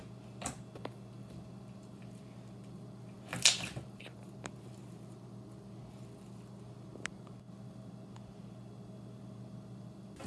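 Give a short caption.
Foam-bead slime (floam) being pressed and kneaded by hand, giving scattered squishes and crackles from the foam balls, over a steady low hum.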